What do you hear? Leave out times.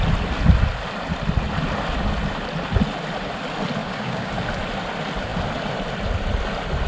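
The Rio Costilla, a small mountain trout stream, rushing steadily over a riffle, with wind gusting on the microphone as a low rumble.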